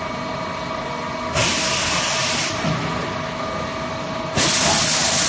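Plastic pipe threading machine running with a steady hum, broken by two bursts of air hissing, each about a second long, about one and a half seconds in and again near the end, as from pneumatic valves venting. A sharp knock comes right at the end of the second burst.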